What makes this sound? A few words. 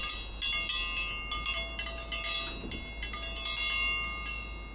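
chimes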